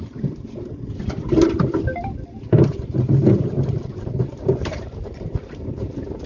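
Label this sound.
boat knocks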